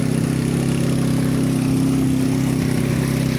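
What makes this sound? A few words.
scooter engine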